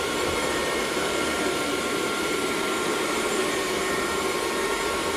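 Miele Scout RX2 robot vacuum cleaner running as it sweeps: a steady whir with a few faint high tones over it.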